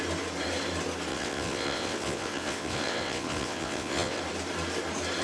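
Stationary exercise bike whirring steadily as someone pedals through an interval effort, with a faint regular pulsing.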